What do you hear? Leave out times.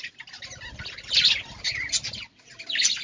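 A flock of budgerigars chattering without pause, a dense stream of quick high chirps and squawks overlapping one another.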